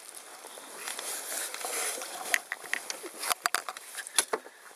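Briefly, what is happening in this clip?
Handling noise from a camera being picked up and moved: rustling against fabric and a bag.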